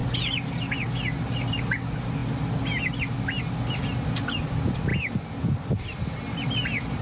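Young chickens about seven weeks old cheeping: a stream of short, high calls, each arching up and down, sometimes several a second. A steady low hum runs underneath.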